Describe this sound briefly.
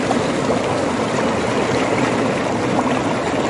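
Shallow rocky stream rushing and splashing over stones, a steady full water noise heard from right at the water's surface.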